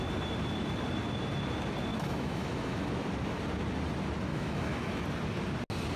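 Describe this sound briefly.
Steady rumble of an Orange Line metro train and station.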